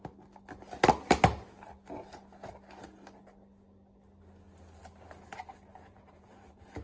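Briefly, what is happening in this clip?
A cardboard shipping box being torn open by hand: the cardboard rustles and scrapes.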